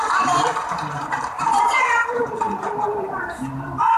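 Indistinct raised voices calling out, without clear words, with pitch rising and falling.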